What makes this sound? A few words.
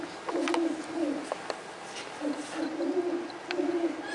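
dove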